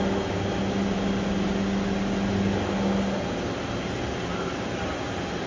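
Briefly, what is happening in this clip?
Toshiba BP-150 CNC horizontal boring mill running while its rotary table turns.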